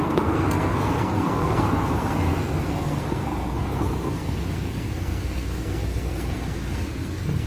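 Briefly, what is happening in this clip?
Passing car traffic on wet streets: engines and tyre noise on the wet road.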